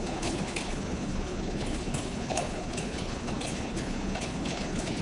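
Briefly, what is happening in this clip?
Many irregular clicks from the relays of dozens of motion-sensor LED floodlights switching on and off, scattered unevenly over a steady low hum.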